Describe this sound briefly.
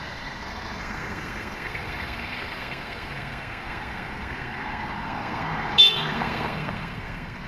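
Road traffic going by on the street.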